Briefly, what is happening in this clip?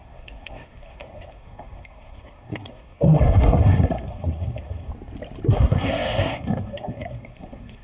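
A scuba diver breathing through a regulator underwater.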